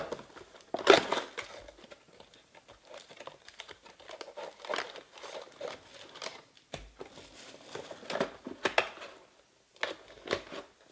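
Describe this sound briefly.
Plastic wrapping on trading-card hobby boxes crinkling and tearing as the boxes are unwrapped and opened by hand. Irregular rustles and crackles run throughout.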